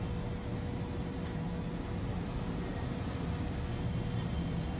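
Steady low background rumble with a faint, even hum running through it; no distinct events.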